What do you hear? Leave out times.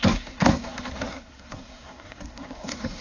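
Thin branches rustling, creaking and clicking as they are woven between upright stakes into a wattle wall.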